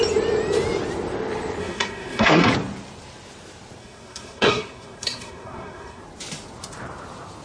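A house's front door slammed shut about two and a half seconds in, after a steady hum fades in the first second. A second, lighter knock follows about two seconds later, then a few faint small clicks.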